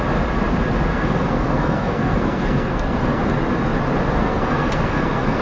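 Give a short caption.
Road and tyre noise inside a small Smart electric car's cabin while driving.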